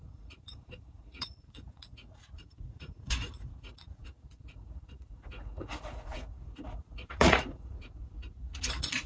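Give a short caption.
Metal parts of a clock mainspring winder clicking and clinking as a mainspring is wound and its sleeve is taken off. The clicks are light and irregular, with a few sharper metallic knocks, the loudest late on.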